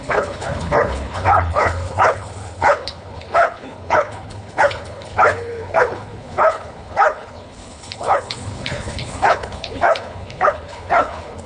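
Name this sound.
dog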